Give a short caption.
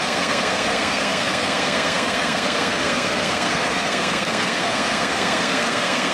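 Steady rush of water falling over a waterfall's several cascades.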